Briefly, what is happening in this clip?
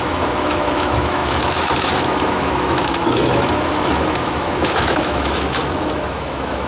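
Tigercat 234B knuckleboom loader running steadily under hydraulic load while its grapple handles logs.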